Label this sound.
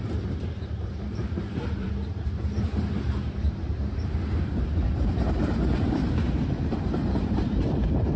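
freight train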